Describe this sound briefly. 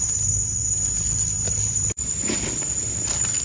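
Footsteps and faint crackles in forest leaf litter, over a steady high-pitched insect drone.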